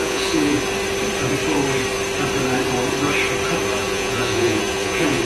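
A steady electrical hum, with faint, muffled voices underneath.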